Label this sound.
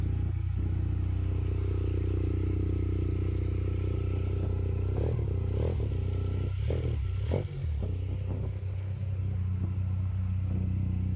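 scooter engine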